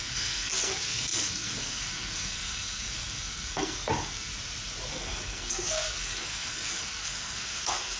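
Pieces of pork fat sizzling steadily in a hot frying pan as their fat renders out, with a metal spatula now and then clinking and scraping against the pan as the pieces are turned.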